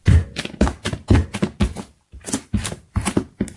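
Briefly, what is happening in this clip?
Bare feet stomping on a loaf of white bread on a tile floor: a dense run of quick crackles and crinkles as the flattened bread and crust are crushed, with dull thumps of the footfalls.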